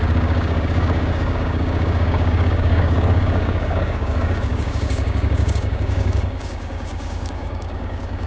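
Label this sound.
motorcycle engine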